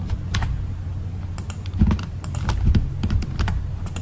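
Irregular clicking of a computer mouse and keyboard, many separate clicks, as text is selected, copied and pasted.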